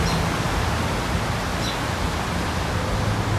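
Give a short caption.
Steady rush of a creek running over rocks.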